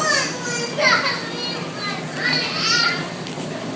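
An 11-month-old baby babbling and squealing in three high-pitched calls, each gliding up and down in pitch.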